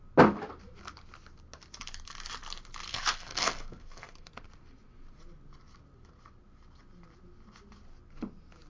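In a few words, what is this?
foil card pack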